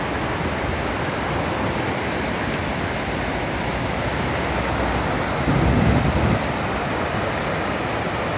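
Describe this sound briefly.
River in flood, a fast brown torrent rushing and churning: a steady rush of water.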